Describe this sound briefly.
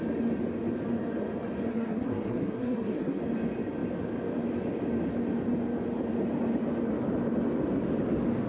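Freight train cars rolling steadily past over a road crossing: a continuous rumble of wheels on rail, with a low steady hum running through it.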